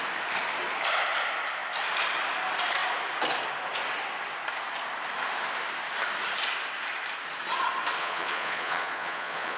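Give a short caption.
Ice hockey play: skate blades scraping and carving on the ice, with sharp clacks of sticks and puck scattered throughout.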